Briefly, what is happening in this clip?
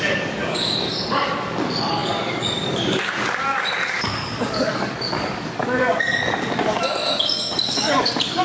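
Live basketball game sound in a gym: a basketball bouncing on the hardwood court amid a din of players' and spectators' voices, echoing in the large hall.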